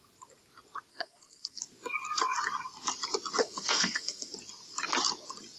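Computer keyboard typing: faint, irregular key clicks, a few scattered ones at first, then a quicker run of keystrokes from about two seconds in.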